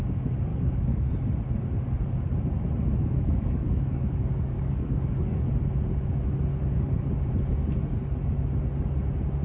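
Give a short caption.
A car driving.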